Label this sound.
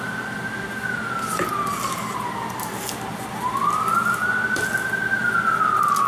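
siren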